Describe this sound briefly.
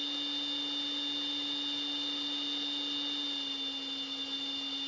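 70 mm electric ducted fan of a Freewing F-16 model jet running at steady throttle, with a Nerf whistle fitted in its duct. It makes a loud rushing whine with two high steady whistling tones and a lower tone that slowly sinks in pitch.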